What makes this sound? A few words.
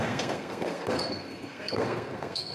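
basketball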